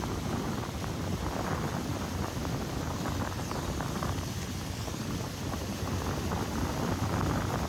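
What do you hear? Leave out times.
Steady wind noise on the microphone aboard a moving speed boat, swelling and easing slightly, with the boat's engine and rushing water underneath.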